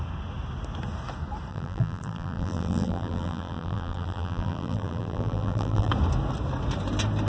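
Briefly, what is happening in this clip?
Car engine and road noise heard from inside the cabin while driving.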